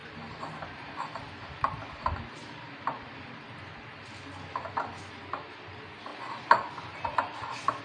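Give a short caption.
Gram flour and milk cream being mixed and kneaded by hand in a glass bowl: irregular light clicks and clinks of the glass as the dough is worked.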